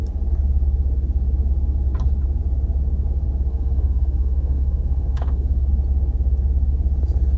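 Steady low rumble of a parked 2022 Ford F-150 idling, heard inside the cab, with two faint clicks a few seconds apart.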